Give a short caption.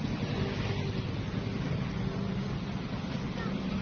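Steady background roar with indistinct voices and a low, wavering drone. No single sharp event stands out.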